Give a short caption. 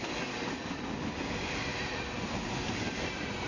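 Freight train cars rolling past close by, wheels clicking steadily over the rail joints, with faint high wheel squeals now and then.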